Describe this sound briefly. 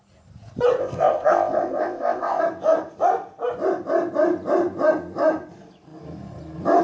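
Central Asian Shepherd Dog barking in rapid, repeated runs of deep barks.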